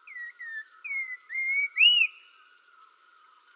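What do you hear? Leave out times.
Birdsong.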